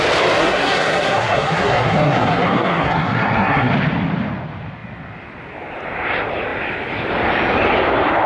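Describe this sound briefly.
Jet engines of Blue Angels F/A-18 Hornets on landing approach with gear down.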